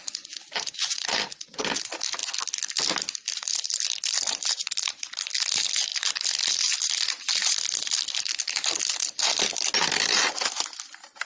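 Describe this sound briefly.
Clear plastic packaging crinkling and tearing as it is pulled open by hand, in irregular spurts with short pauses.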